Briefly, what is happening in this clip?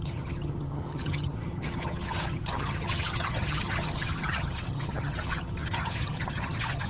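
Water splashing and sloshing as a mesh bag of freshly caught Indo-Pacific tarpon is dunked and swished in shallow water.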